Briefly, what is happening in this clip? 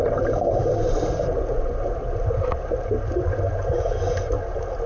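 Underwater sound heard through a camera below the surface.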